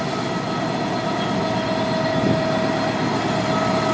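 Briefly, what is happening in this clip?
Class 66 diesel-electric freight locomotive with its two-stroke V12 engine, hauling cement wagons past.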